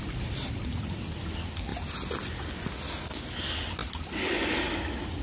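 Shallow creek trickling over stones, under a steady low rumble on the microphone, with a few small clicks and a short rustle about four and a half seconds in.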